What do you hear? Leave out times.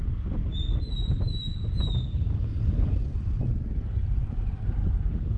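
Wind rushing over the microphone and low road rumble from a Tazer Mini electric scooter being ridden.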